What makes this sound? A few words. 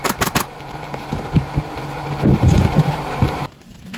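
nail gun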